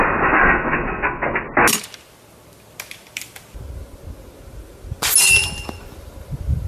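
Break-barrel air rifle being cocked: a dense mechanical noise for about two seconds that ends in a sharp click as the action locks. About three seconds later a shot and a pellet striking a steel spinner target, which rings like a bell.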